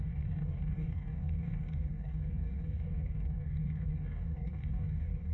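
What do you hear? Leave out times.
Steady wind buffeting on the microphone and tyre rumble of a camera riding along a paved bike path.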